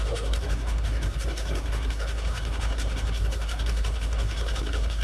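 Staffordshire bull terrier panting rapidly and evenly with its mouth open and tongue out, over a steady low rumble.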